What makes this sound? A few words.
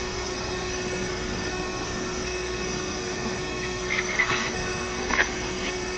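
mains hum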